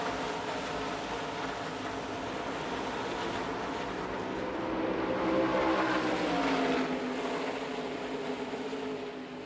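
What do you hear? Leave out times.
NASCAR Truck Series race trucks' V8 engines running at speed as a pack circles the oval, swelling loud and dropping in pitch as each group passes, several times over.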